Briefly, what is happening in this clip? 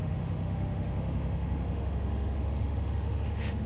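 Semi truck's diesel engine running with a steady low drone heard from inside the cab.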